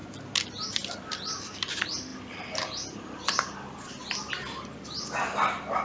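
Small birds chirping in short, quick calls, with a few light clicks.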